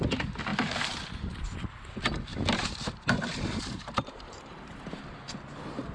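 Empty beer cans and glass bottles knocking and clinking as they are handled and carried, a string of short sharp knocks over steady rustling and bumping of clothing against the microphone.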